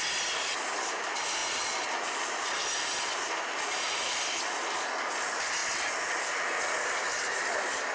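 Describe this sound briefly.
Bandsaw running steadily while its blade cuts through a thick block of wood: a loud, even, hissing saw noise.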